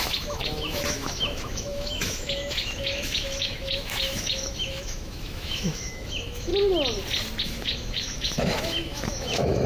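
Wild birds calling outdoors: many short high chirps repeat throughout. From about half a second in, a run of short, low, evenly spaced notes lasts several seconds, and a single falling call comes about six and a half seconds in. There is a brief louder burst of noise near the end.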